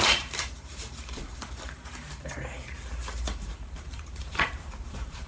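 A tarot deck being shuffled and handled: a short burst of card noise at the start, then soft, faint rustling of the cards with a single sharp tap near the end.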